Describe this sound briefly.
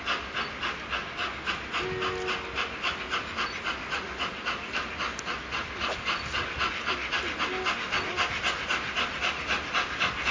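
Peppercorn A1 Pacific steam locomotive 60163 Tornado chuffing at low speed.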